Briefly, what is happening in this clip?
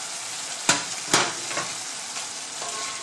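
Chicken and vegetables sizzling steadily in sauce in a cast-iron skillet while being stirred with a wooden spatula and spoon, with scattered knocks and scrapes of the utensils against the pan.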